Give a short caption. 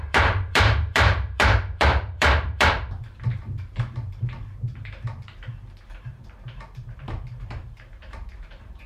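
Hammer blows on a chestnut-wood table frame.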